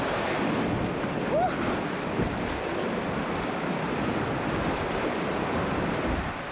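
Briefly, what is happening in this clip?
Brown, flood-swollen river rapids rushing and churning around a whitewater kayak, with wind buffeting the microphone.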